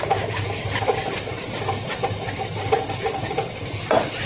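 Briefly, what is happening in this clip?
Knife dicing a peeled tomato on a cutting board: faint, quick taps of the blade.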